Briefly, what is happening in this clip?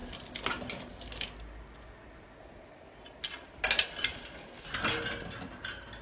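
An African grey parrot, wet from a bath, thrashes and flaps in its metal cage, knocking against the bars and the plastic bowls. The result is irregular, clattering knocks and rattles.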